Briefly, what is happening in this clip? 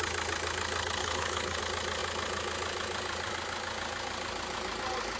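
Volkswagen Golf V's 1.9 TDI BKC four-cylinder diesel engine running steadily at idle with the bonnet up, after its failed KKK turbocharger has been replaced.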